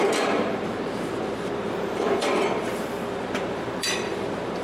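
Steel pliers clanking against a hydraulic shop press as they are handled and repositioned for straightening: a loud ringing clank at the start and another just after, then two more, about two and a half and four seconds in, over a steady low hum.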